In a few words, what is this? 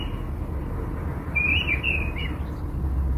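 bird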